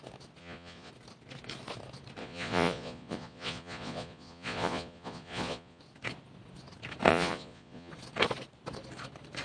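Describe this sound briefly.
Large glossy pages of a K-pop album photobook being turned and handled by hand.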